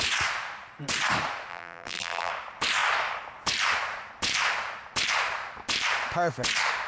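An AR-15-style rifle fired semi-automatically: nine single shots at an even pace of about one every 0.8 seconds, each trailing off in an echo.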